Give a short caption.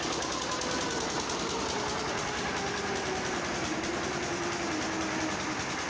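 An engine running steadily and loudly, with a few faint wavering tones above it.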